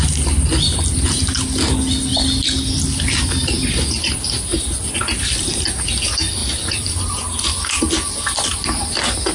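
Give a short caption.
Close-up eating sounds: chewing sticky rice and chili paste, and biting into a crisp raw green vegetable.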